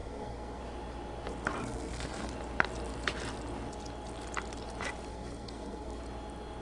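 Chopsticks working saucy instant ramen noodles in a bowl: a handful of short wet clicks and smacks, spread between about one and five seconds in, over a steady room hum.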